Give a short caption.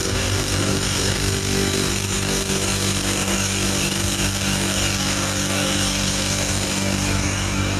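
Vintage tractor engines running at idle.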